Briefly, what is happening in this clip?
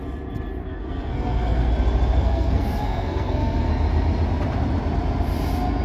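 EWS Class 66 diesel locomotive idling with a steady hum.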